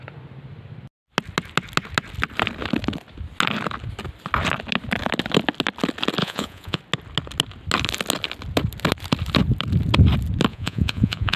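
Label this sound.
stones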